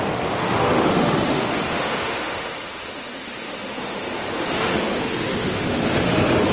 Field recording of waves breaking on Felixstowe Beach in Suffolk, England. Recorded using a mono shotgun mic, external pre-amp and Zoom H4. Recorded close to the water to try and capture the spray from the waves. Wind shield was used but a little bit of wind exists on the recording with a HPF used to minimise rumble. A little bit of stereo reverb has been added to give a bit of width to the mono recording.